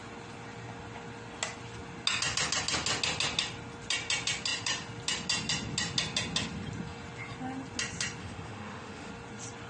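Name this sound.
cooking pot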